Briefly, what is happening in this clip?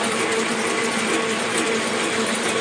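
Hamada 600 offset printing press running.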